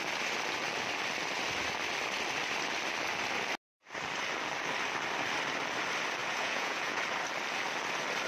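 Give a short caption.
Heavy rain falling steadily on a flooded street, an even hiss of drops hitting standing water.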